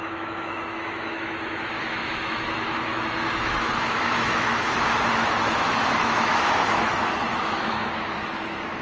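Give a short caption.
Jet airliner engines running at low power while taxiing.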